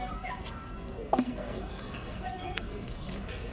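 A single sharp knock about a second in, over faint voices in the background.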